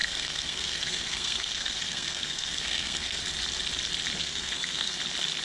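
Meat frying, sizzling steadily with faint crackles: the first browning stage of a pilaf-style rice and meat dish.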